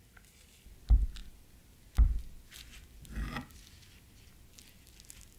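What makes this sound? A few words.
knife cutting banana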